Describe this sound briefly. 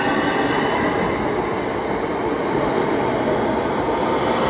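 Class 465 Networker electric multiple unit pulling away, its traction motors giving several whines that rise steadily in pitch as it accelerates.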